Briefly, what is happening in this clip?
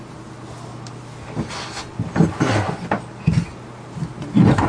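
A metal Doppler radar control box being handled on a wooden tabletop: scattered knocks and scrapes.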